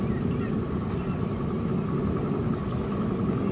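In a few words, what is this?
goose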